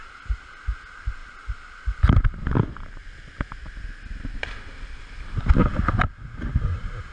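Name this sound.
camera handling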